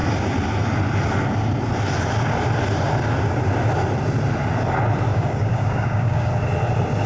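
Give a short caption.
McDonnell Douglas DC-10F three-engine jet freighter on its takeoff roll, a loud, steady low rumble of its engines at takeoff power.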